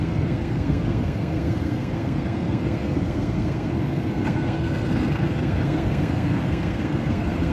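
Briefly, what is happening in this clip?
A river in flood rushing over and around a low-level bridge: a steady, deep rumble of fast water, with now and then a brief knock.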